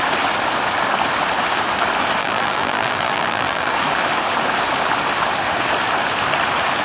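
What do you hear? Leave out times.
Water falling in a stream from a fountain spout into a pool, a steady splashing rush that does not change.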